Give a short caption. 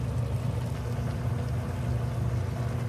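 A steady low machine hum, with chicken and potatoes simmering in spicy sauce in a wok beneath it.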